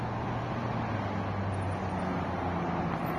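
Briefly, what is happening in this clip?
Traffic on a wide multi-lane city road: steady tyre and engine noise.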